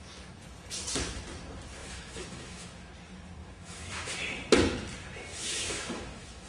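Cloth swishing from aikido uniforms (gi and hakama) as the partners move, then a sharp slap about four and a half seconds in as the attacker's body hits the tatami mat in a takedown, followed by another short rush of swishing noise.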